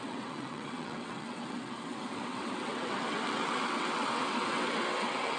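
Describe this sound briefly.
Steam whistle of class 01 express steam locomotive 01 180.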